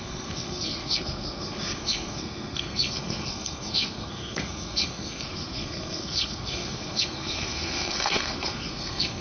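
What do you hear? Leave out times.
Scattered clicks and light knocks of a scooter's plastic air-cleaner box and lid being handled and taken apart.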